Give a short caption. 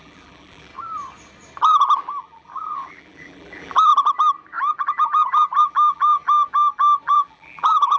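Zebra dove (perkutut) singing.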